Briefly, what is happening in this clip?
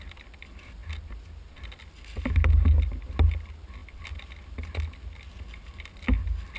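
Footsteps and rustling through dry leaves and undergrowth, with irregular sharp snaps and cracks, and uneven low rumbling bumps on the microphone as the walker moves.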